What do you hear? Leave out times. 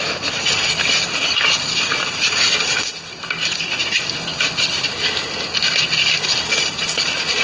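Old rubber tire being worked onto a Honda HRA214 mower's plastic wheel rim by hand and pried on with a screwdriver: rubbing, scraping and scattered small clicks and knocks.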